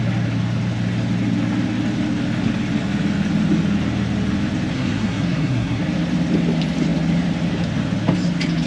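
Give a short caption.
A Jeep's engine idling steadily with a low, even hum, heard from inside the cab while the vehicle waits in place.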